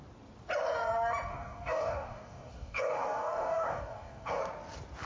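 Beagle baying on a rabbit's trail, giving four drawn-out bawls about a second apart that begin about half a second in.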